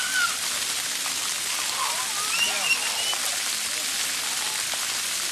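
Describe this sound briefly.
Splash-pad fountain jets spraying up from the ground and water falling back onto wet concrete: a steady, even hiss and patter.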